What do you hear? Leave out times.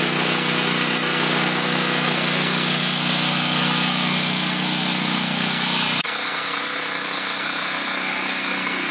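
Generac XG8000E portable generator's engine running steadily, heard up close inside its plastic garden-shed enclosure.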